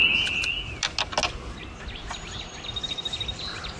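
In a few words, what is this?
outdoor ambience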